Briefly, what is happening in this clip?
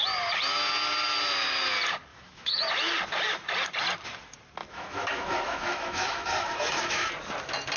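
Cordless drill-driver driving wood screws into a timber post.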